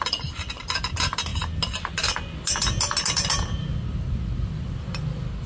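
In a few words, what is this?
spoon and bowl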